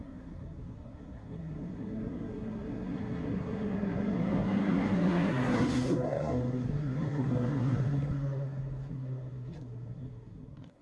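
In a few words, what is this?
car engine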